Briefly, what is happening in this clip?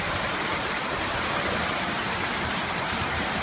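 Flash-flood water running over a paved street in a steady rush.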